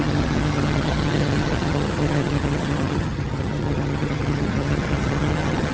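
Steady rushing background noise with a faint low hum, broken by a single low thump a little over halfway through.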